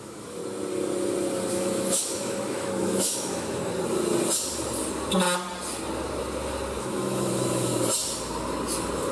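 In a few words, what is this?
truck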